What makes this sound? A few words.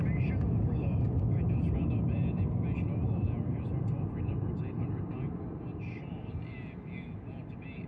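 road noise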